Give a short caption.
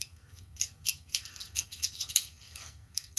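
Irregular small metallic clicks and scratches of a pull-chain lamp socket being worked apart by hand.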